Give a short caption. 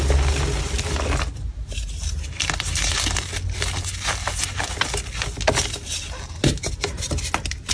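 Yellow gym chalk blocks crushed and crumbled in the hands: a dense, dry crunching and crackling of breaking chalk and sifting powder, with sharper snaps here and there as pieces break.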